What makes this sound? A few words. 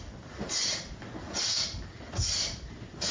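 breathing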